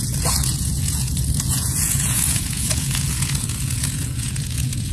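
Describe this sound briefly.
Leftover chips and kebab meat frying in a steel pan over a campfire: a steady sizzle with small crackles, while a fork stirs the food in the pan.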